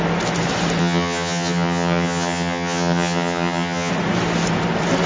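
Cardboard LP record jackets being flipped through, a string of soft rustles, brushes and light taps as the sleeves rub and knock against each other, over a steady low hum in the room.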